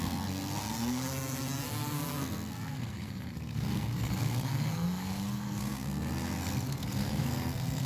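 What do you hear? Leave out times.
Demolition derby cars' engines revving hard, several at once, their pitch rising and falling as the cars push and ram one another.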